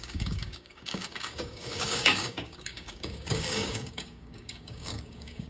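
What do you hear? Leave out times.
A window roller shade being pushed up by hand: a dull thump.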